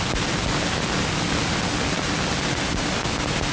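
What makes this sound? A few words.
film hiss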